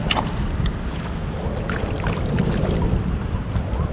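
Wind rumbling on the microphone and water lapping against a kayak's hull, with a few light ticks scattered through.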